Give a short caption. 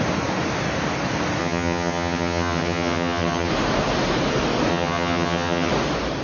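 Flash-flood torrent rushing.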